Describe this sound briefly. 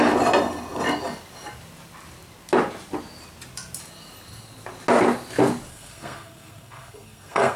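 Steel parts and hand tools of a manual pipe bender clinking and knocking irregularly as it is taken apart, with steel pins and nylon rollers lifted off and set down on a wooden workbench.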